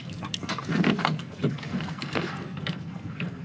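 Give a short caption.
Water splashing and dribbling around a landing net holding a freshwater drum (sheepshead) at the side of a boat, with many sharp clicks and knocks as the net and fish are handled.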